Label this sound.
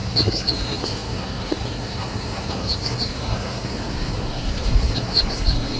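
bird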